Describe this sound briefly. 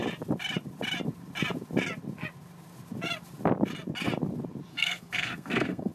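Northern gannet calling while being handled.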